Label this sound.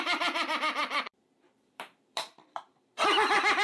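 laughter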